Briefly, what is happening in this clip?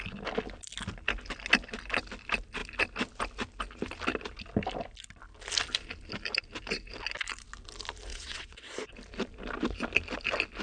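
Close-miked eating of a burger: biting into the soft bun and chewing with wet mouth sounds and many small crunches, continuing through.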